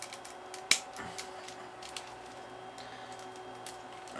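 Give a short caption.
Plastic clicks and clacks from a Beast Wars Retrax Transformers toy being handled as its hands are pushed back into place.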